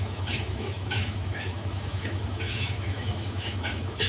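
A ladle stirring a large metal pot of simmering mung bean porridge, giving irregular short scraping strokes against the pot, over a steady low hum.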